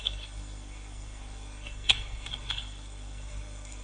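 A few scattered computer keyboard key clicks, typing into a text editor's search bar, over a steady low electrical hum.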